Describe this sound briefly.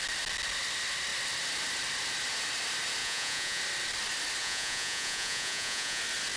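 Big-block Chevrolet V8 of a dirt modified race car running hard at racing speed, heard from on board the car: a loud, steady engine sound with no let-up.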